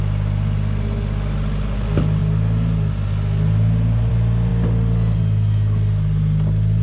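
Compact articulated loader's engine running steadily while it drives and carries straw, its pitch shifting slightly as it works. A single short knock about one and a half seconds in.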